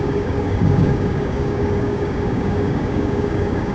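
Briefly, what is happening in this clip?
Train running along the track.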